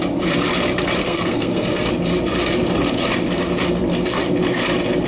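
Aluminium foil crinkling in irregular short crackles as it is folded over and crimped shut around a slab of pork spare ribs, over a steady low hum.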